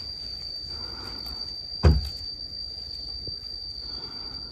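Insects trilling steadily at one high pitch, with a single dull thump about two seconds in.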